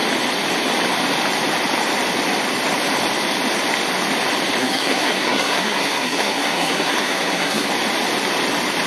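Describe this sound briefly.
Fast, shallow rocky river running over boulders and riffles: a steady, even rush of water.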